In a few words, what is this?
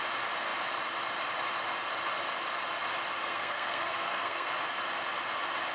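heat gun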